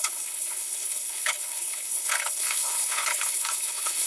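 Sliced red onions sizzling in hot mustard oil in a nonstick frying pan. Scattered sharp clicks sound as a spatula stirs them, with a louder one about two seconds in.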